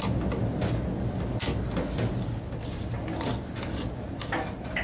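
Flat-bladed screwdriver turning the worm screw of a hose clamp, giving faint, irregular small clicks and ticks, with one sharper click about one and a half seconds in.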